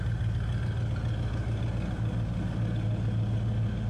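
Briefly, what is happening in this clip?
A 350 cubic-inch GM V8 crate engine idling steadily with a low, even rumble.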